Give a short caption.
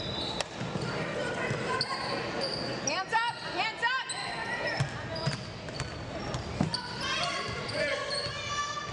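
Youth basketball game on a gym's hardwood court: the ball bouncing as it is dribbled and sneakers squeaking, under steady shouting and chatter from players and spectators.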